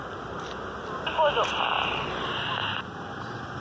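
A short voice reply comes through the speaker of a Baofeng 888s handheld walkie-talkie about a second in. It is thin and broken up by radio static, and the static switches on and off with the transmission, lasting under two seconds. A steady hiss sits underneath throughout.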